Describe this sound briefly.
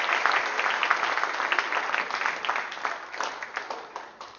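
Audience applause.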